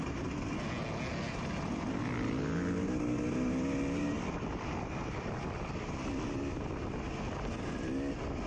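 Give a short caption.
Dirt bike engine riding a woods single-track trail, its pitch rising and falling over and over as the throttle opens and closes.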